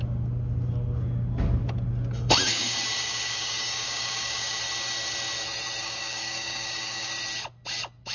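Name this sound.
power tool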